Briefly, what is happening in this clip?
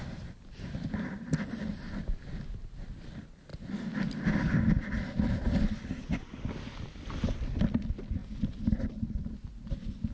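Loud, uneven rustling and buffeting on the microphone of a hand-carried camera as a hiker walks through snow: jacket fabric and branches brushing the camera, wind on the microphone, and crunching steps with trekking poles.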